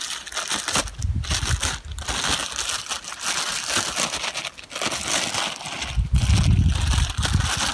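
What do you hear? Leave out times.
Clear plastic packaging bag crinkling as hands handle the new clutch cable inside it. Two low rumbles come through.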